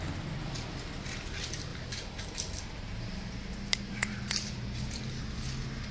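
Puppies scuffling on a stone-tiled floor, with a few sharp clicks of claws on the tiles in the second half, over a steady low hum.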